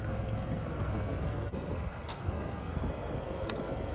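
LS compact tractor's diesel engine running steadily as the tractor drives forward.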